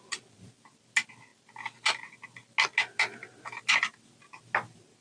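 Small screwdriver tightening the screw terminals on a motor speed controller's terminal block: about nine faint, irregular clicks and ticks.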